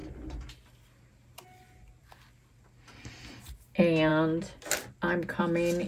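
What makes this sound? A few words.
humming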